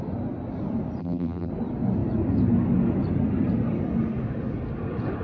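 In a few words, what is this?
jet aircraft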